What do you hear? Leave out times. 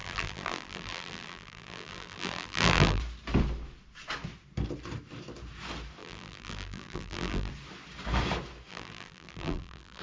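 Rustling, knocks and thumps of a large hiking backpack being handled and packed.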